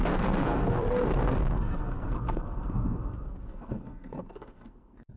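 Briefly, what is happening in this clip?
A vehicle collision.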